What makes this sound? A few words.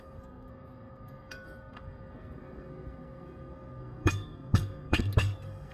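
welding arc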